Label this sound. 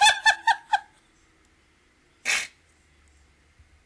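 laughter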